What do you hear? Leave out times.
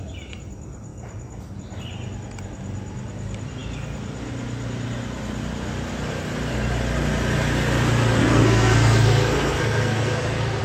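A vehicle passing by.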